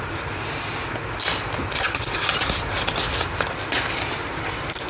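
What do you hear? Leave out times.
Small cardboard box being opened by hand: the sealed end flap is worked loose and pulled open, with scattered sharp cardboard clicks and scrapes.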